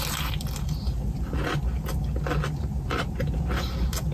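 A person biting into and chewing a tortilla wrap with lettuce: faint, scattered mouth and crunching sounds over a low, steady hum.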